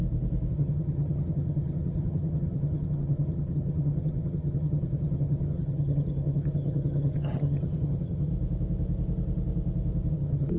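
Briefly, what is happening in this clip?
A side-by-side UTV engine running steadily.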